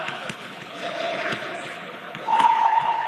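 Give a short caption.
Basketballs bouncing on a hardwood gym floor during a pickup game, with players' voices calling out across the court, all echoing in a large gym.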